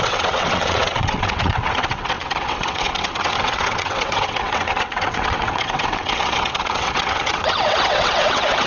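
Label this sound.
toy siren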